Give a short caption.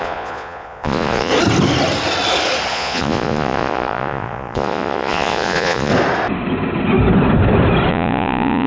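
R/C monster trucks driving and jumping ramps on a concrete floor: motors whining up and down, tyre noise, and thuds and bangs as the trucks land and bounce. The sound cuts abruptly between short clips a few times.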